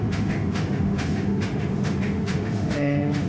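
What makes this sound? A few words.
machinery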